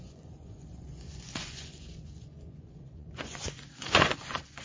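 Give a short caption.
Dry leaves and plant stems rustling and crackling as they are handled or trodden.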